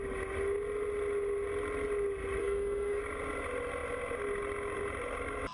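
John Deere 2305 compact tractor's three-cylinder diesel engine running loudly under way, with a steady whine over the engine noise. Near the end the sound drops abruptly to a quieter, higher-pitched whine.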